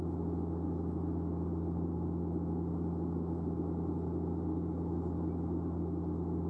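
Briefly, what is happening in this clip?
Cabin drone of a De Havilland Canada Dash 8 Q400's Pratt & Whitney PW150A turboprop and six-blade propeller, heard from a seat beside the propeller.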